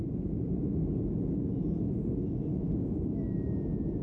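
Boeing 737-800 cabin noise in flight: the steady low rumble of its CFM56-7B jet engines, heard from a window seat inside the cabin.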